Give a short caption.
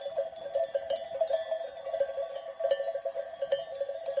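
Many sheep bells jangling without a break from a grazing flock.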